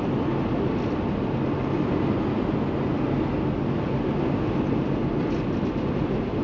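Steady in-cab sound of a Kenworth T680 semi truck cruising at highway speed: its Paccar MX13 diesel engine running with road and wind noise.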